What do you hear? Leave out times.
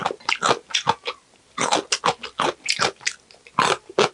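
Close-miked eating sounds: chewing and crunching of food, with many small wet mouth clicks.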